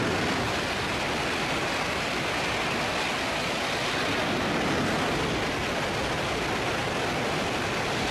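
Tohoku Shinkansen bullet train running through a station at high speed without stopping: a loud, steady rushing noise.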